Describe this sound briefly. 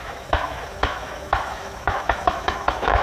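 Fireworks going off in a string of sharp bangs.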